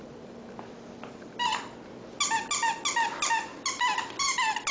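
A plush Christmas-tree squeaky dog toy being squeezed in a dog's jaws. One squeak comes about one and a half seconds in, then a quick run of about nine squeaks, each dipping in pitch.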